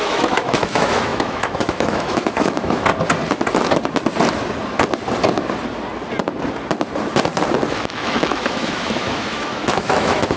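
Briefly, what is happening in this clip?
Aerial firework shells bursting in quick succession: a dense, unbroken string of bangs and cracks.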